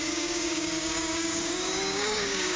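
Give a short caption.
FPV racing quadcopter's brushless motors and propellers whining in flight, the pitch rising and falling again and again as the throttle changes.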